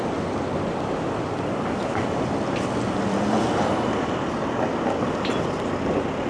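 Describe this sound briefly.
Steady city street traffic noise: a continuous rumble of passing vehicles.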